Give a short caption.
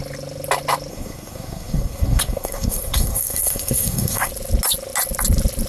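Metal spatula stirring shallots and dried red chillies in an iron kadai of hot oil.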